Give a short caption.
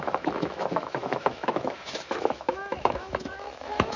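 Small children's plastic snow shovel and broom scraping and knocking on a snowy driveway, with young children's voices chattering throughout.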